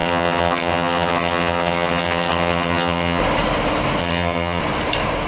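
SNCF BB 67300-class diesel locomotive moving slowly past at close range, its engine running with a steady hum that slowly fades. A few sharp clicks sound over it.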